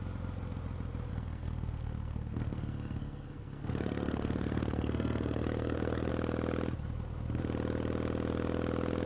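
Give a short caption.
Kawasaki W1 Special's vertical-twin engine under way, pulling hard with its pitch climbing steadily through each gear.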